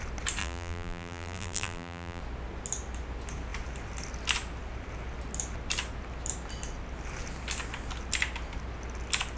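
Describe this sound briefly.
Computer keyboard keys and mouse buttons clicking at irregular intervals as 3D modelling shortcuts are entered, over a faint low hum.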